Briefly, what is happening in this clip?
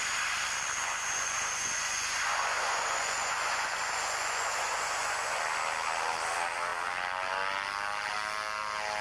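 Twin-engine turboprop aircraft, a de Havilland Canada DHC-6 Twin Otter, running: a propeller drone whose pitch rises and falls as it flies low past.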